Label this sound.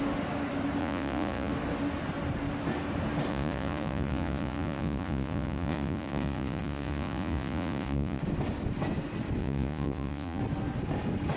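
train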